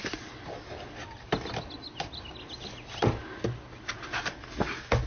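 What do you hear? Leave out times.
Loose-leaf planner pages being turned on a binder's metal rings: a few sharp page flicks and slaps.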